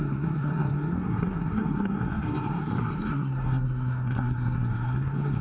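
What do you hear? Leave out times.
Kawasaki KVF650 ATV's V-twin engine running steadily while being ridden, its pitch stepping up and down with the throttle.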